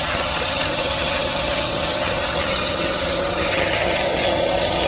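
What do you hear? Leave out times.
Airbrush kit's small electric compressor humming steadily while the airbrush hisses, spraying temporary pet ink onto dog fur.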